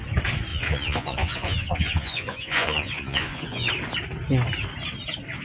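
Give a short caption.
Chickens clucking and calling at a coop: many short calls follow one another all through.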